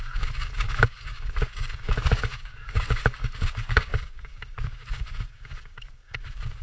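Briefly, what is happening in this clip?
Mountain bike ridden fast down a dirt trail: tyres crunching over dirt and dry leaves, the bike rattling with many sharp knocks over bumps, and wind buffeting the microphone with a heavy rumble.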